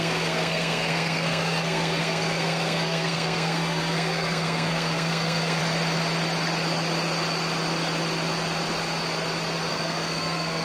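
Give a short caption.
Rotary water well drilling rig running steadily: a constant low machine hum under an even mechanical rush, with a few faint short whines now and then.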